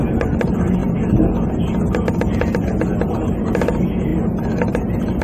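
Crows tapping on a skylight and roof overhead: faint, irregular sharp taps, some in quick runs of three or four, one a little louder near the middle.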